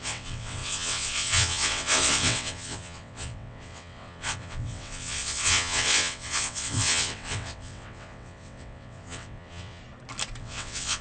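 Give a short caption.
Plastic and foil trading card pack wrappers crinkling and tearing.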